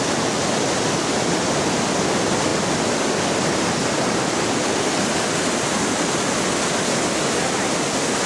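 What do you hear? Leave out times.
River water rushing over rocks in shallow cascades and rapids: a steady, even rush of white water.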